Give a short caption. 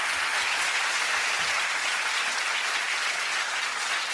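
A lecture audience applauding steadily as the guest speaker is welcomed.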